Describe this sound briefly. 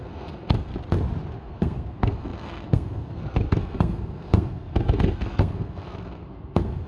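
Aerial firework shells of a Vaccalluzzo Fireworks display bursting in a rapid, continuous barrage of overlapping booms and bangs.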